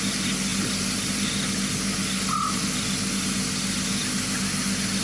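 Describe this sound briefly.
Outdoor night ambience through a wildlife camera's microphone: a steady hiss over a low hum.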